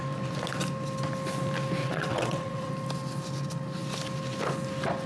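A steady mid-pitched electrical whine with a fainter overtone, under a scatter of about seven light clicks and taps.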